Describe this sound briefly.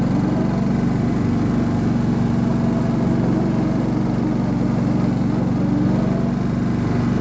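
John Deere STX30 lawn tractor's engine running at a steady speed while the tractor is driven.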